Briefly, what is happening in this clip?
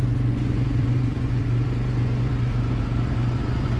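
ATV (quad bike) engines running steadily at low riding speed, a constant low hum without revving.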